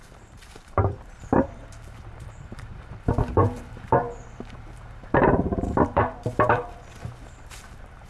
Tallinn, Kopli, Maleva, trackbed - trackbed walk #2
walk in the opposite direction
Tallinn, Estonia, July 2011